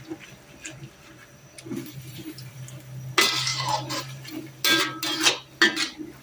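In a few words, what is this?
wok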